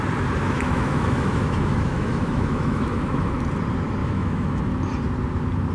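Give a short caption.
Steady hum of distant road traffic.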